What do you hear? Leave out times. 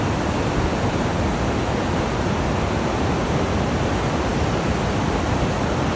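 Steady rushing of the Chattahoochee River's water, an even, unbroken hiss, with a little low wind rumble on the microphone.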